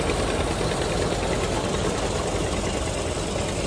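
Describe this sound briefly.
John Deere 50's two-cylinder engine running under load as it pulls a corn picker, with the clatter of the picker's elevator carrying ears up to the wagon. The sound fades gradually as the rig moves off.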